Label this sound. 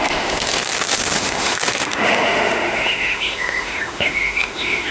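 rustling, birds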